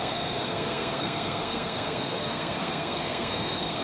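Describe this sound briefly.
F-35A's single Pratt & Whitney F135 turbofan running steadily on the ground: a loud, even rush of air with a high, steady whine over it.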